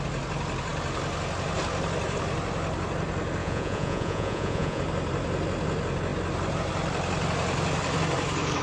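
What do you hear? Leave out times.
A 2000 Blue Bird Mini Bird bus's engine idling steadily.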